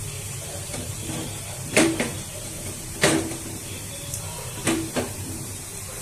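Batter-coated pointed gourd leaf fritters frying in refined vegetable oil in a kadai: a low steady sizzle broken by several sharp pops.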